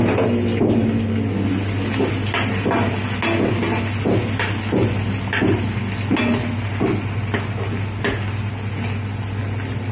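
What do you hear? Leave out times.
A metal perforated spoon scraping and knocking against a kadai as chopped onion is stirred in hot oil, with a steady sizzle of the onion frying.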